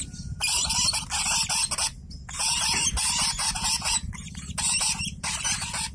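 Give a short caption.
Young lovebird chicks calling, a fast run of short, harsh, high-pitched chirps with brief pauses between them. These are the begging calls of chicks being fed by mouth.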